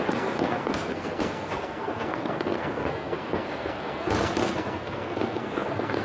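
Fireworks display: a dense, continuous run of aerial shell bursts, bangs and crackling, with a cluster of louder bangs about four seconds in.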